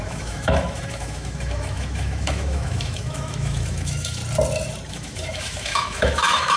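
Metal ladle stirring small shrimp in a steel pot of boiling water, knocking against the pot's side now and then, with a quick run of clinks near the end, over a low steady rumble.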